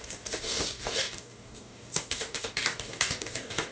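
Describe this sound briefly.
Deck of oracle cards being shuffled by hand: a string of quick card snaps and flicks.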